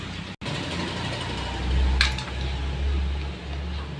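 Low rumble of a motor vehicle engine running nearby, swelling and easing a few times, with one short metallic tool clink about two seconds in.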